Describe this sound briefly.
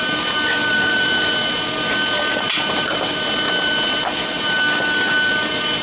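Scattered metal clanks and knocks as a steel wheel rim is handled and fitted onto a power wheelchair's drive hub, over a steady mechanical whine that holds its pitch throughout.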